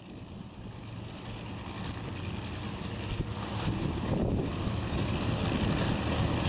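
Avro Lancaster bomber taxiing on its four Rolls-Royce Merlin V12 engines, a steady multi-engine drone growing steadily louder, with some wind noise on the microphone.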